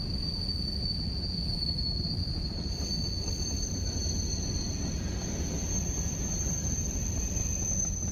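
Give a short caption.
CSX freight train G412 rolling past, a steady rumble of wheels on rail.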